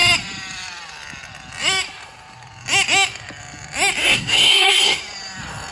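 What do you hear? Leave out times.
Nitro engine of a Mugen MBX7 RC truggy, a .28-size Nova 28.8, idling with a steady low hum and blipped in short revs that rise and fall sharply in pitch as the truggy drives away and back.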